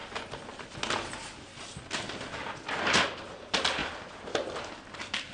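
Large paper plan sheets being flipped over and handled on an easel: a string of crinkling paper rustles, the loudest about two and a half seconds in.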